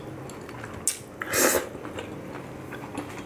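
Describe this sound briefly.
Close-up eating sounds: a man chewing pork and rice, with wet mouth clicks and a few louder smacks spread through.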